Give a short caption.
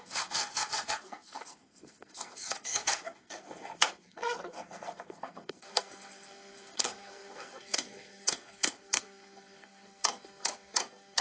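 Cordless impact driver rattling in short bursts, several times, as it drives screws into a pine frame.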